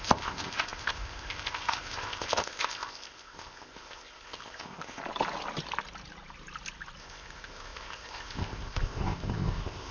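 Small stream trickling among rocks, with scattered clicks and knocks of stones being shifted by hand.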